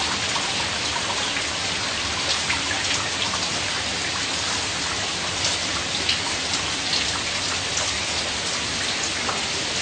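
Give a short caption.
Steady rain falling on wet ground and foliage, a constant hiss dotted with many small, sharp drop ticks.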